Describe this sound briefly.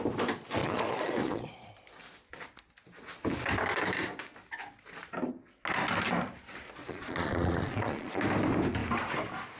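Fibreglass bonnet moulding being worked free of its fibreglass mould.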